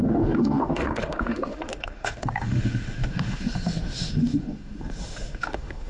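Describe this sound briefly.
Water gurgling and sloshing around a submerged camera, with air bubbles and a low rumble. Many short sharp clicks and crackles are scattered throughout.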